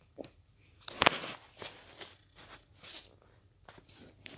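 A few soft rustles and clicks close to the microphone, with one louder brief scuffle about one and a half seconds in.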